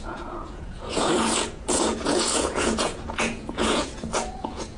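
Close-up eating sounds: a man biting and chewing soft, juicy slices of yellow fruit, with wet smacking and sucking noises and a few sharp clicks of the mouth.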